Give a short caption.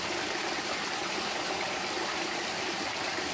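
Mountain stream water running and trickling over rocks in a steady rush.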